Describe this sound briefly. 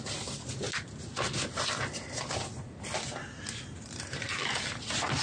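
Soft paper rustling and crinkling as a store advertising flyer is handled and unfolded, with a few light ticks.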